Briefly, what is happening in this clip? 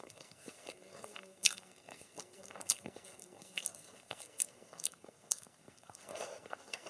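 A person chewing a mouthful of rice and egg curry eaten by hand, close to the microphone, with frequent sharp mouth clicks at irregular intervals.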